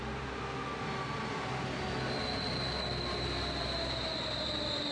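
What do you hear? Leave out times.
Pesa diesel multiple unit arriving and braking to a stop: its drive note falls in pitch as it slows.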